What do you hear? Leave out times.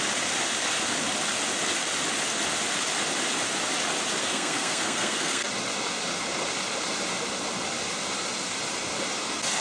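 Drymonas waterfall pouring into its rock pool: a steady rush of falling water.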